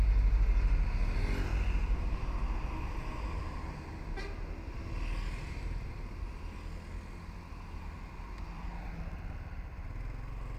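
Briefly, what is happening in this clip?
Passing road traffic: cars and motorcycles going by with a steady low rumble.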